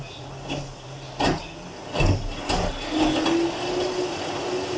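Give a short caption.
Front-loading washing machine tumbling a load.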